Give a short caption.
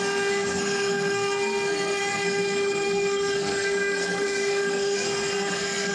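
Desktop CNC router's spindle whining at a steady pitch while a fine engraving bit mills a relief into a wooden board, with the hiss of the bit cutting wood underneath.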